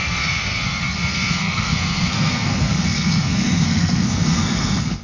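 Jet airliner's turbofan engines at takeoff power as the aircraft rolls and rotates: a loud, steady rush with a deep rumble and a high whine, growing slightly louder. It cuts off suddenly about five seconds in.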